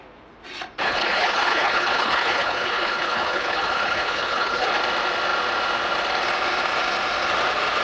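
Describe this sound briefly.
Electric drill press running and drilling steel angle iron: a steady motor whine with cutting noise, in two long spells.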